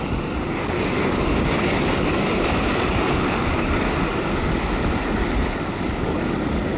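Sea surf washing and wind on the microphone, a steady rush that swells about one and a half seconds in.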